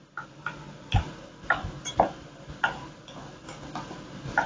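Chopped pico de gallo being mixed by a gloved hand in a stainless steel bowl, with a series of light, irregular clicks and taps against the metal bowl, about two a second, some ringing briefly.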